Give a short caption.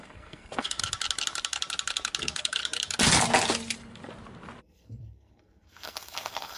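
Car tyre rolling over and crushing brittle objects.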